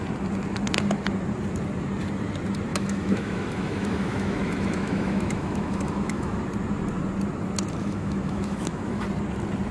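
Honda CBR1000RR Fireblade's inline-four engine idling steadily, with a few sharp clicks near the end.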